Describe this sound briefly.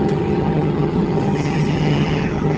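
Airliner's jet engines running steadily, heard from inside the passenger cabin as an even rumble with a constant hum.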